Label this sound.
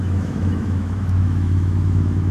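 engine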